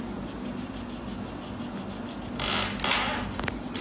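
Coloured pencil rubbing on a colouring book page over a steady low room hum, with a louder scratchy stretch of about half a second past the middle and a couple of light taps after it.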